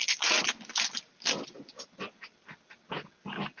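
Foil trading-card pack wrapper crinkling in the hands in a quick cluster of crackles, then a few faint ticks and rustles of cards being handled.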